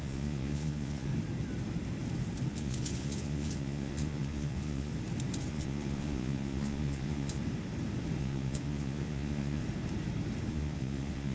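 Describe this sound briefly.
Steady low rumble inside the cabin of a Boeing 737 Next Generation on approach: its CFM56-7 engines and the airflow over the airframe with the flaps extended.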